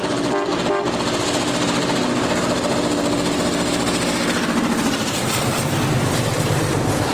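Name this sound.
train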